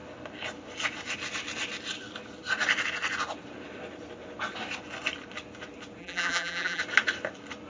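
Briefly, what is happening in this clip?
Manual toothbrush scrubbing teeth.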